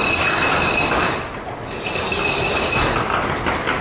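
Chain-operated corrugated steel roll-up door being lowered by its hand chain: the chain clinks and the steel curtain rattles as it rolls down, with a steady high tone running through it. A few sharp knocks come near the end as the door closes.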